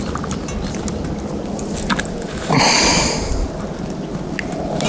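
A hooked small bass splashing once as it is pulled from the water, a sudden splash with a hiss of spray that fades over about a second, about three seconds in. A few faint clicks of tackle before and after.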